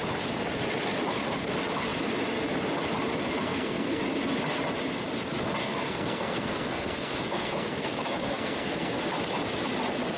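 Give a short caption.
Passenger train running along the track, heard from a carriage with its windows open: a steady rumble and clatter of steel wheels on the rails.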